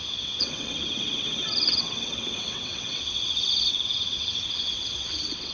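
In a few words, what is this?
crickets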